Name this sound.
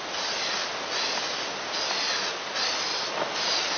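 spray can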